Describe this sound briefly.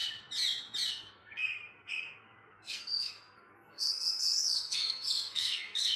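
Caged oriental magpie-robins (kacer) singing: rapid, varied strings of sharp notes and whistles, pausing briefly a few times.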